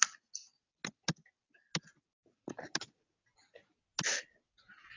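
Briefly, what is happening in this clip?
Computer keyboard typing: scattered, irregular key clicks, faint, with a couple of short rustling noises between them.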